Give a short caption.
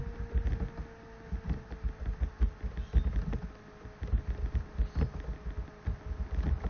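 Typing on a computer keyboard.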